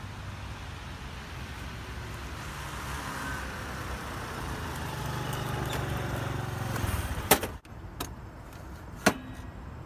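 Honda Elite 150 scooter riding up, its engine growing louder, then cutting off suddenly about seven seconds in, followed by a few sharp clicks and knocks.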